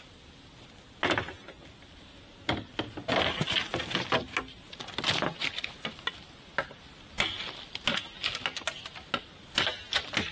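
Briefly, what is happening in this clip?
Bamboo poles and split bamboo slats knocking and clattering against each other and the bamboo frame as they are handled and set in place.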